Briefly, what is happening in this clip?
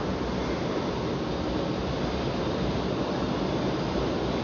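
Fleet F metro train running at speed, heard from inside the car by the door: a steady rumble of wheels on the rails and running gear that holds without a break.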